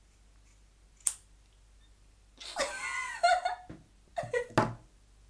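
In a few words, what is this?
laughter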